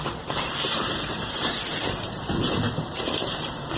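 Paper and card rustling and scraping as a vinyl LP's printed inner sleeve is slid out of its cardboard jacket and handled, in several irregular scrapes, the loudest about three seconds in.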